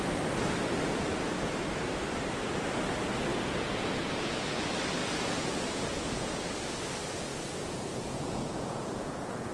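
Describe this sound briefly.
Ocean surf breaking on a sandy beach.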